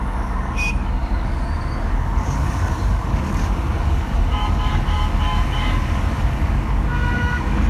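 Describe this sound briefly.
Steady low rumble of a car driving in city traffic, building slightly.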